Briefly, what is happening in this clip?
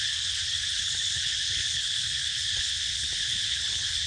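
Steady high-pitched drone of forest insects, unbroken.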